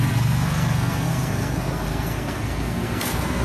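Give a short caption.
Busy street background.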